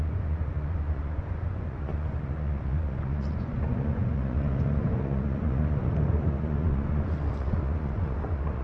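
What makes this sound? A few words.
truck engine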